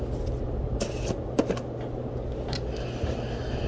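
Light handling and scraping sounds with a few small clicks, as a tub of soft shave soap is opened and worked by hand, over a low steady hum.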